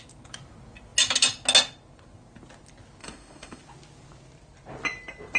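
Metal clinks and clatter as a chrome steel motorcycle bracket is handled and laid across the steel blocks of a hydraulic shop press: a burst of clatter about a second in, then a few more clinks near the end, one of them ringing briefly.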